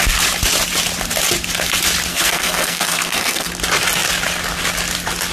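Small plastic zip-top bags of diamond painting drills crinkling as they are handled and shuffled, an irregular run of crackles.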